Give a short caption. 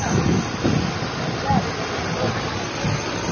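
Indistinct voices talking, with irregular gusts of wind rumbling on the microphone.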